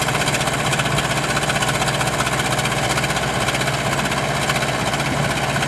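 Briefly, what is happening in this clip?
JCB backhoe loader's diesel engine running steadily.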